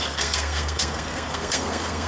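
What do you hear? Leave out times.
Flat metal scrapers tapping and scraping on a round crepe griddle as an egg crepe is spread and turned.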